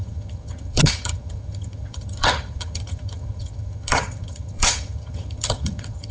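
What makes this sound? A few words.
wood fire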